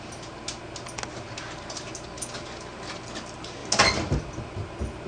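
Scattered small clicks and clinks at a dinner table over a low steady hum, then a loud knock about three and a half seconds in followed by a run of dull, irregular thumps and rustles.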